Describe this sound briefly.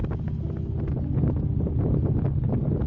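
Wind buffeting the microphone over the steady drone of a motorcycle engine cruising at road speed.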